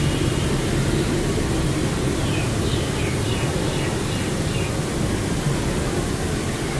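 Steady low background noise with no speech, and a few faint high chirps in the middle.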